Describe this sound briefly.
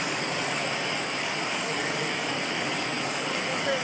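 Bottle air-cleaning machine running: a steady, loud rush of blown air with thin high whines held above it.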